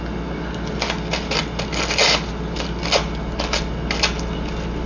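Thin tissue paper being torn and rustled by hand: a run of short rips and crinkles, the longest about two seconds in.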